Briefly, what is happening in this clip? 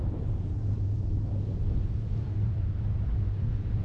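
Wind rushing over the microphone of an action camera on a banana boat towed at speed across the sea, mixed with the hiss of the churning wake, over a steady low hum.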